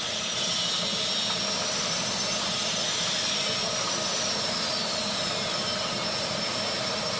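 Electric rhizome washing-and-peeling machine running steadily with a constant whine, churning turmeric rhizomes and water inside its stainless-steel drum.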